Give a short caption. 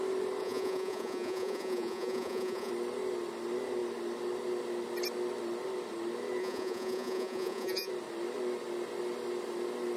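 Steady machinery drone heard from inside a tractor cab, with a few steady hum tones that waver slightly.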